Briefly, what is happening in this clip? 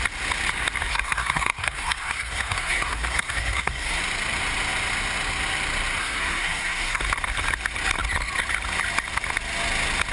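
Racing kart engine running at speed through corners and down a straight, heard from a helmet-mounted GoPro with wind rush and buffeting over it.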